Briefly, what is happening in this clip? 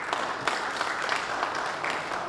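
Audience applause in a large hall.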